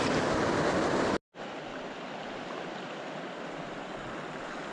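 Creek water rushing steadily over rocks. It cuts out for an instant about one and a half seconds in, then carries on more quietly.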